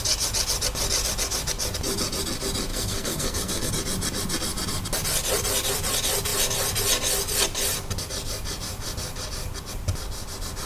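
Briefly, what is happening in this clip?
Charcoal sticks scratching and rubbing across medium-surface drawing paper in quick repeated strokes, with brief pauses between passes.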